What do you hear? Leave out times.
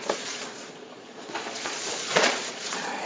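Tissue paper and a paper gift bag rustling and crinkling as hands dig through them, with scattered sharp crackles.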